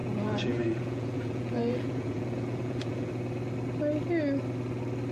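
Soft, indistinct speech in short stretches over a steady low hum.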